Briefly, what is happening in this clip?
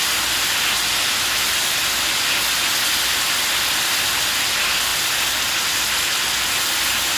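Stovetop sizzle: food frying on a hot stove, a steady, even hiss.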